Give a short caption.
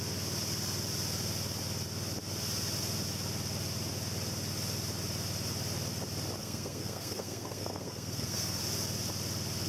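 1986 Supra 23 Salire ski boat's engine running steadily under load while pulling a wakesurfer, a constant low drone. Over it is the rush of the churning wake and wind on the microphone.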